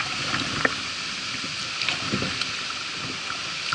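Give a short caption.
Kayak being paddled through floodwater.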